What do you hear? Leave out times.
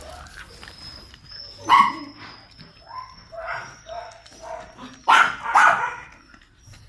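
Dog barking in short single barks.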